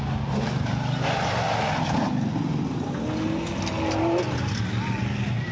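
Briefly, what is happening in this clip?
Off-road prerunner race trucks running hard on a dirt track, their engines revving up and down in repeated rising and falling surges as they take turns and jumps.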